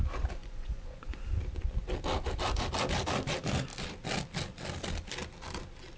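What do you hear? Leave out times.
Knife sawing back and forth through a crusty loaf of freshly baked beer bread on a plastic cutting board.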